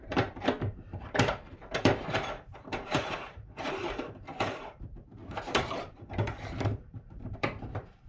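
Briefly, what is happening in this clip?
Hand working a rubber no-caulk gasket into a shower pan's brass drain over a 1.5-inch pipe.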